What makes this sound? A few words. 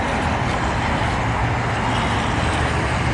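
car engine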